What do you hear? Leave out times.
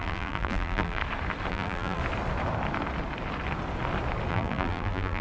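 Steady noise of a bicycle rolling through snow on a road: tyres on the snowy surface, with wind rumbling on the microphone.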